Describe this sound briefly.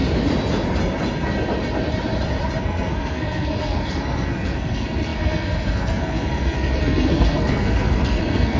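Freight cars of a long CSX mixed freight train rolling past: a steady rumble of steel wheels on rail with clickety-clack from the rail joints, swelling louder a few times as the cars go by.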